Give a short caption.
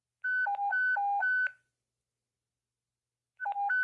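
Two-tone dispatch alert over a Motorola portable police radio.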